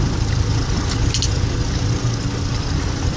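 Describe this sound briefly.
Honda 90 four-stroke outboard motor running steadily at slow trolling speed.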